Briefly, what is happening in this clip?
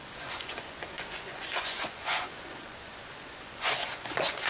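Pages of a large coloring book being turned and smoothed by hand: several bursts of paper rustling and soft page flaps with short pauses between, and a few light taps and clicks.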